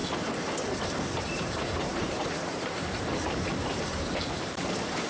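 Broad-gauge heritage train hauled by J Class steam locomotive J515, heard from an open carriage window: the steady running noise of wheels on rail, with clickety-clack of the carriage wheels over the rail joints.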